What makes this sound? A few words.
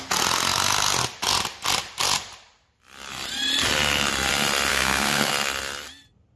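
power drill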